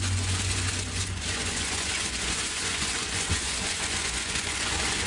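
Steady rushing noise of passing road traffic, with a low hum underneath.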